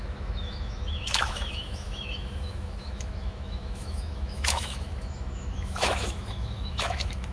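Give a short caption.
Water splashing and dripping in short separate bursts, about six over the stretch.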